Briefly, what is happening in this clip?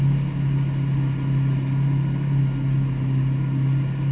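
Jet ski engine running at a steady cruising speed, a constant unchanging drone, with water spraying and rushing along the hull.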